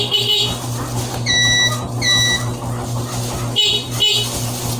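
Two short high-pitched horn toots in quick succession about one and a half seconds in. Short squeaky chirps come before and after them, over a steady low hum.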